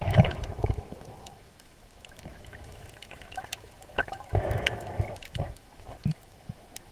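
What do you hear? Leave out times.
Water sloshing and gurgling around a camera held underwater, heard muffled, with irregular swells and a few sharp clicks.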